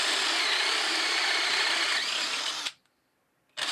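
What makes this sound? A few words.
drill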